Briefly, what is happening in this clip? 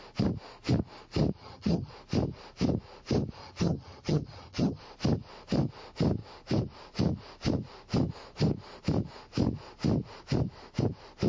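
A woman doing Kundalini breath of fire.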